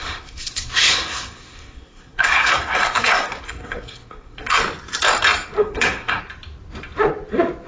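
Metal luggage-rack hardware being handled at the motorcycle's rear frame: bolts, washers and rack scraping and clinking in a string of short, irregular scrapes and knocks as the parts are worked off and lined up by hand.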